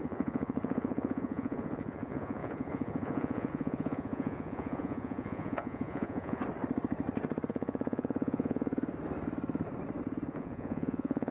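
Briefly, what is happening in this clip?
Dirt bike engine running while riding a rocky trail, its note swelling and easing as the throttle opens and closes.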